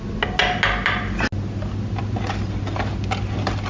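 A wooden spoon scrapes melted chocolate and butter out of a glass measuring jug into a mixing bowl, with three sharp clicks of spoon and jug about a second in. Then a wire whisk stirs it into the egg batter, with light, irregular ticking against the bowl.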